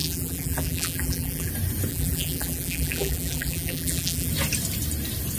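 Bathroom sink tap running steadily, with small splashes and drips as water is scooped up to rinse a face wash off the face.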